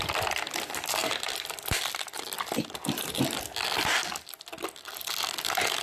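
Clear plastic blister packaging crinkling and crackling as hands flex and twist it to free a toy accessory, with sharp clicks and snaps of the plastic; the loudest snap comes about four seconds in.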